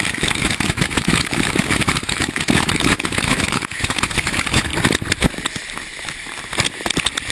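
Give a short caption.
Waterfall water pouring and spattering directly onto a GoPro camera housing, a loud rush full of small clicks.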